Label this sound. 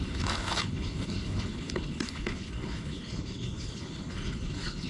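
knife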